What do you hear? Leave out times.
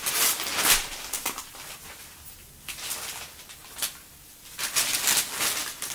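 Newspaper rustling and crinkling in irregular bursts as a Corgi puppy bites and tugs at the pages.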